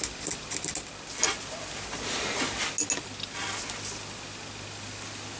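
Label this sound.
metal handling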